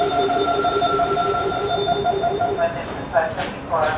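Fire station dispatch alarm sounding for an emergency call: a rapid warbling pulse of two alternating tones, about six or seven a second, over a steady higher ring. It cuts off just under three seconds in and a voice follows.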